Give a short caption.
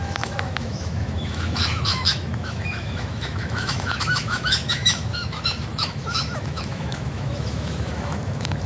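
A flock of rose-ringed (Indian ringneck) parakeets squawking and chattering with short, harsh calls, closely packed.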